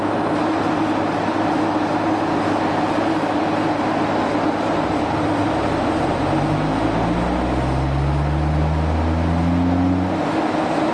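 Seismic vibrator (vibroseis) trucks running with a steady engine drone. About four seconds in, the vibrator baseplate on the ground starts a sweep: a low hum that rises steadily in pitch for about five seconds and then cuts off suddenly. This is the sweep that shakes the ground to send seismic waves down for a 3-D seismic survey.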